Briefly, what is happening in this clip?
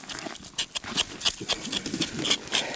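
Repeated rough scraping strokes as frozen slime is scraped off a burbot's skin.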